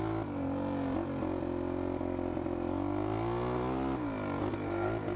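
Honda XLX 250R's air-cooled single-cylinder four-stroke RFVC engine running under way on a dirt track, its revs dropping and climbing back a few times as the throttle is rolled off and opened again.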